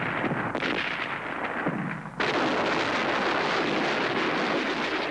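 Battlefield explosions rumbling, then, about two seconds in, a truck-mounted multiple rocket launcher firing a salvo: a sudden, continuous rushing of rockets leaving the launcher.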